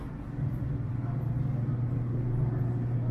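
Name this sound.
refrigerator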